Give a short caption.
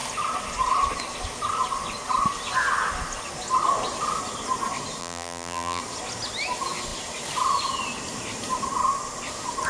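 Forest birdsong.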